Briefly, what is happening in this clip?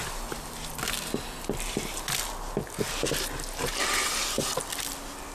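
Chunks of sturgeon slid off a wooden board into a plastic basin: a run of irregular soft knocks and taps as the pieces land and the board and hand bump the basin.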